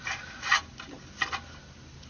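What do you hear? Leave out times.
Foam darts being pushed one at a time into a plastic box magazine: short rubbing scrapes of foam against the magazine's feed lips.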